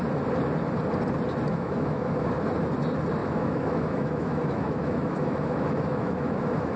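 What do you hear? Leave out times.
Jet airliner in flight heard from inside the cabin: the steady roar of the engines and rushing air, with a steady hum running through it.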